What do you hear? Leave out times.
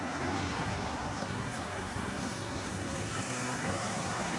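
Road traffic noise: cars driving past on a busy street, with faint voices underneath. The level jumps abruptly a few times.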